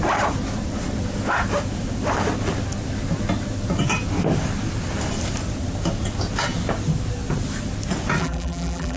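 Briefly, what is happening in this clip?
Scattered knocks, clicks and rustles of a heavy-duty canvas dog cot being handled and put together.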